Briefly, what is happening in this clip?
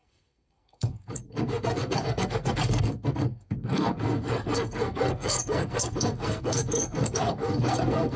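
Repeated hand rubbing and scraping strokes as vibration-damping sheet is worked onto a car's rear fender panel.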